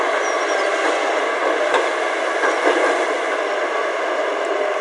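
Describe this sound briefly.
JCB tracked excavator's diesel engine running steadily as it digs and swings.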